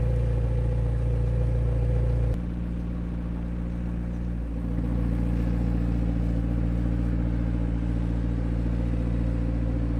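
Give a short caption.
McLaren 765LT's twin-turbo V8 idling steadily.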